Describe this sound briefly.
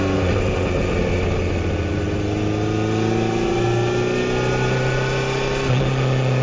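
Kawasaki Z900RS inline-four through its full-system exhaust, heard from the rider's seat while cruising. The engine note holds steady.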